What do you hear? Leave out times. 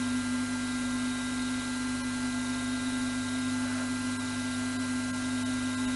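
A steady low electrical hum, one held tone, over a faint even hiss.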